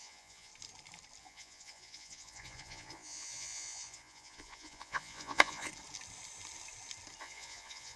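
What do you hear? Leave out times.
Scuba diving heard through an underwater camera housing: a diver's regulator.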